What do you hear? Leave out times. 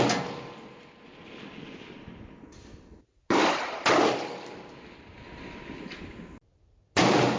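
AR-15 pistol in 5.56 with a 10.5-inch barrel firing six shots, a quick pair, a single, another quick pair and a single, each ringing out with a long echo under the range roof.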